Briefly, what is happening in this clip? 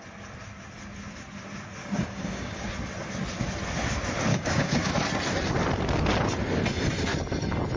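Steam locomotive's whistle ending just as it opens.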